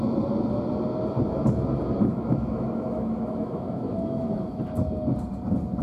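Nottingham Express Transit tram running along the line: a steady rumble of wheels on rails with a thin whine above it.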